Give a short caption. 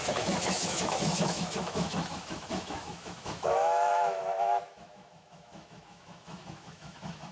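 Steam-hauled train passing close by: carriage wheels clattering over the rail joints, building as a steam locomotive passes with its exhaust chuffing.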